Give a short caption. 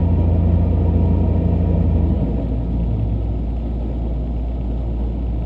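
Diesel limited express train heard from inside the passenger car.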